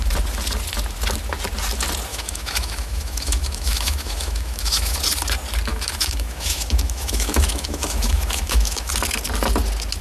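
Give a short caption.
Stiff leather helmet liner being handled and fitted into the metal headband ring.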